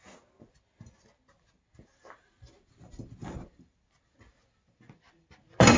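Rustling and light knocks as a Kinder Shuttle pulk sled's nylon cover and plastic tow poles are handled, with a denser patch of scratchy rustle about three seconds in. A sudden loud burst of noise, the loudest sound, comes near the end.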